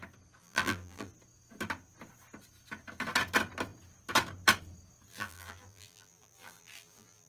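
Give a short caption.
Plastic parts of an Electrolux 12 kg top-loading washing machine being handled: irregular clicks and knocks as the lint filter is pulled from the agitator and the softener dispenser drawer is lifted out and slotted back in. A steady faint high whine and a low hum run underneath.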